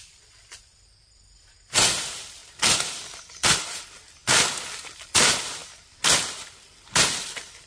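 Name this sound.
impacts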